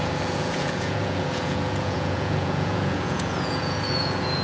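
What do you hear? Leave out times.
Steady low mechanical hum, unchanging in pitch, like a motor running.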